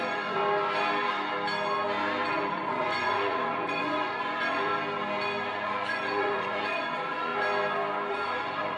Aarau, Kirchplatz, Maienzug Schweiz - Maienzug Churchbells
After the Maienzug the bells of the church are tolling for a long time.
1 July 2016, 09:00